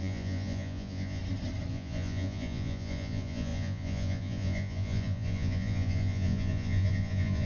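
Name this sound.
truck engine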